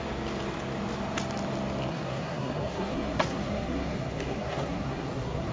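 Steady low mechanical hum with a faint steady whine, and a few soft ticks.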